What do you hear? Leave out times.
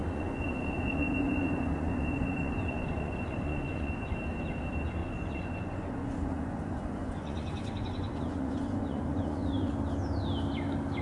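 Wild birds chirping in short trills at several points.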